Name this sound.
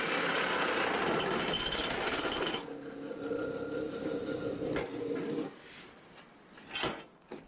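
reciprocating saw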